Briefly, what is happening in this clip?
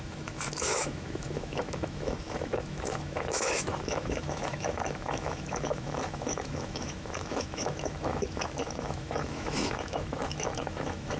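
Close-miked biting and chewing of pizza and saucy boneless fried chicken.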